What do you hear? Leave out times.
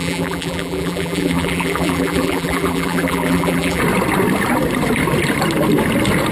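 Muffled underwater sound picked up through a camera housing.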